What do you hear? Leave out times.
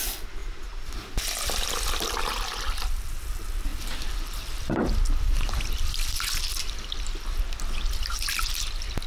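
Raw rice washed by hand in a bowl of water: irregular swishing and dripping as the grains are stirred and handled.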